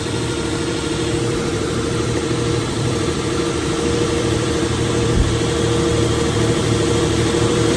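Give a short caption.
Nissan engine with about 200,000 miles idling.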